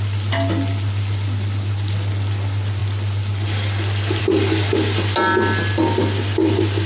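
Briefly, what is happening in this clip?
Sliced onions sizzling as they fry in oil in a metal pot, stirred with a wooden spoon that scrapes and knocks against the pot.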